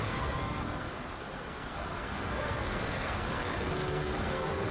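Air rushing over the wing-mounted onboard camera of a Multiplex Cularis model glider in flight, easing off about one and a half seconds in and then building again. A faint high whine rises and falls in pitch through the rush.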